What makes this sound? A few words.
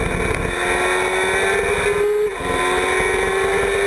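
race car engine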